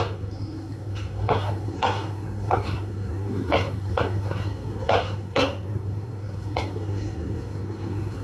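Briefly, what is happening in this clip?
Kitchen knife dicing tomatoes on a cutting board.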